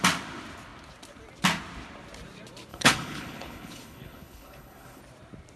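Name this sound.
drum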